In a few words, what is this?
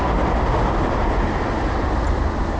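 wind noise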